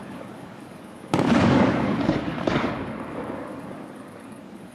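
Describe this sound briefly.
Fireworks display.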